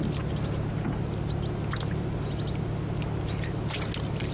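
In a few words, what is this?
water splash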